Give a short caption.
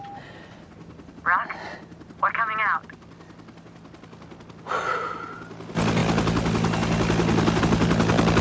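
Helicopter flying close by.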